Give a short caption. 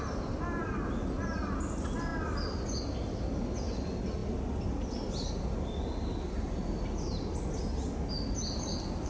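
Pale thrush calling: scattered short, harsh call notes among high thin notes, over a steady outdoor background.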